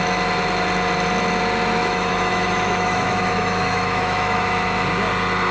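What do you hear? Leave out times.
Electric bench grinder running at full speed with a steady motor hum, as a flat piece of metal is ground against its wheel with a continuous hiss.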